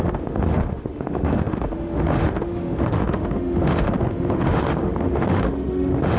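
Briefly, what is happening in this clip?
Two-stroke 50 hp outboard motor running steadily at cruising speed, with wind on the microphone.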